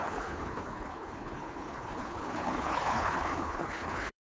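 Explosion fireball burning out after the blast, a steady rushing rumble that swells slightly about three seconds in, then cuts off suddenly to silence near the end.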